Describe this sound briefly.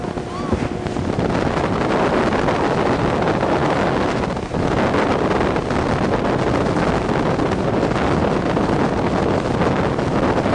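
Wind buffeting the microphone and water rushing in the wake of a speedboat running at speed while towing an inflatable tube, loud and steady throughout.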